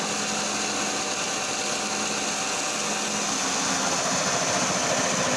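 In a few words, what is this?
firewood processor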